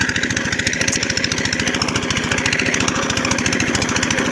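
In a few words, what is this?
pump engine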